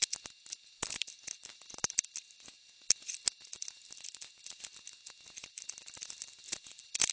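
Rubber bands and a hook being worked on a plastic peg loom: irregular light clicks and rattles as bands are looped up over the plastic pegs, with louder handling noise near the end.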